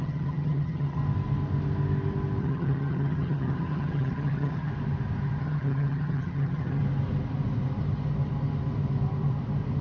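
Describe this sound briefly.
Interior running noise of a driverless Kelana Jaya Line LRT train moving along elevated track: a steady low rumble with a faint constant whine.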